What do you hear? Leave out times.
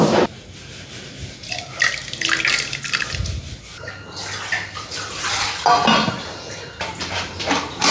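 An aluminium cooking pot clattering and knocking now and then, with water swishing in it: a dozen or so sharp strikes spaced unevenly.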